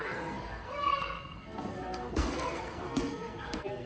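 Rubber playground ball bouncing on a hard tiled floor: a sharp thud about two and a half seconds in and a second, smaller one under a second later, over children's voices.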